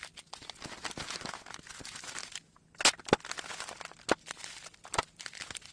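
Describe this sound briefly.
Clear plastic jewelry bags and bubble wrap being handled and folded for packing: crinkling and crackling with many sharp clicks.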